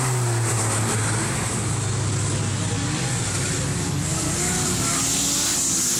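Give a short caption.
Performance cars running hard on a racetrack straight, engines revving with their pitch rising and falling through the gears over a steady wash of engine and tyre noise.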